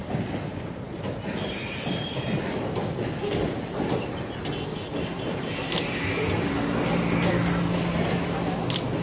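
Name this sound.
train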